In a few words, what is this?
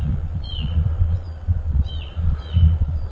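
bird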